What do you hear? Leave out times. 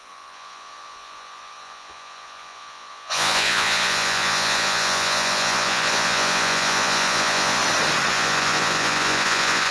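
Quanum Follow Me quadcopter's electric motors and propellers.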